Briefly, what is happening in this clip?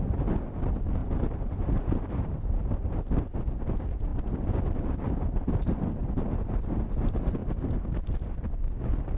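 Strong wind of about 30 miles an hour buffeting the microphone: a loud, steady low rumble that does not let up.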